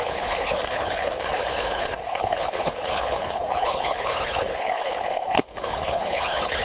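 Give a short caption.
Onboard sound of a radio-controlled off-road buggy lapping a dirt track: steady rattling drivetrain and tyre noise, with a faint motor whine rising and falling as it speeds up and slows.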